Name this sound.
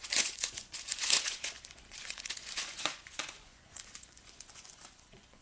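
packaging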